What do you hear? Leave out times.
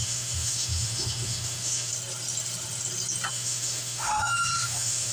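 Soft patting and rustling of a hand pressing wet chicken pieces into a plate of flour, over a low steady hum.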